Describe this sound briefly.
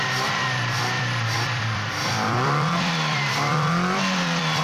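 Kia Pride's carbureted four-cylinder engine idling steadily, recorded at its chrome exhaust tip.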